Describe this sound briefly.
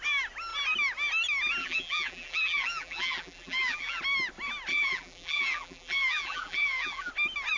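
A flock of birds calling.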